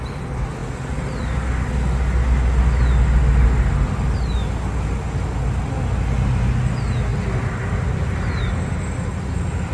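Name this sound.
honeybees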